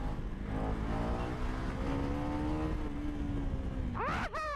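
KTM Duke 250's single-cylinder engine pulling hard under throttle, its pitch climbing and holding, then dropping off just before the end as the throttle is rolled back. A short shout cuts in near the end.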